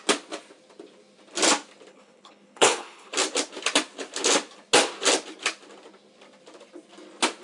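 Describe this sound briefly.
Nerf Zeus blaster being handled: an irregular run of sharp plastic clicks and clacks, with short pauses between clusters.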